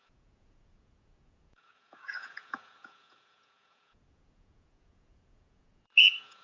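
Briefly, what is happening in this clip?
A faint, thin, steady whistle-like tone comes and goes in three stretches.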